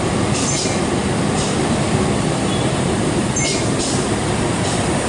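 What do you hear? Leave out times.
Road traffic climbing a steep hairpin: the steady drone of a heavy diesel truck and motorcycle engines under load.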